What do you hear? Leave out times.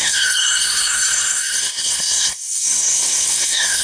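Handheld angle grinder cutting plywood. Its high whine keeps sagging in pitch and recovering, with a few brief breaks.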